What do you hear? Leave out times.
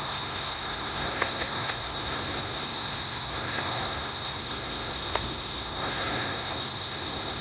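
Steady, high-pitched chorus of insects.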